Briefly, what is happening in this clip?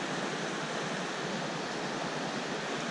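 A fast-flowing, rocky stream rushing over stones, a steady, even rush of water.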